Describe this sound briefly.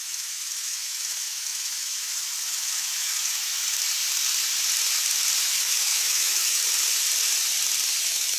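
N-scale model electric train running along viaduct track, a steady rolling hiss of wheels and motor.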